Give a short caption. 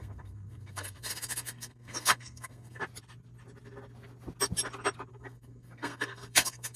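A T-handle hex driver turning a bolt to fix a steel BMX foot peg to a welding cart's upright as a handle. It makes scattered short, scratchy metal clicks and scrapes in small clusters.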